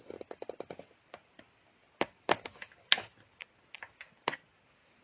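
Clicks and knocks of fingers handling a smartphone as it is moved and turned: a quick run of small clicks in the first second, then a few sharper single clicks.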